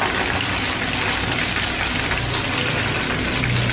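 Breaded shrimp deep-frying in hot oil: a steady sizzle full of fine crackles.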